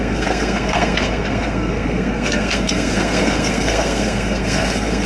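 Steady low hum inside a car cabin, with a few short clicks and light rustles from people eating out of paper bowls and food wrappers.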